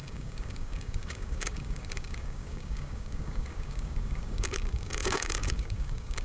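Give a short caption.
Steady low rumble of wind and handling on a moving handheld camera's microphone.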